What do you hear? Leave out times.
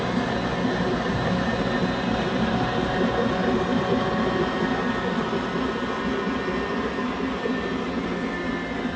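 Tilt-head stand mixer: a knock as the head is set down.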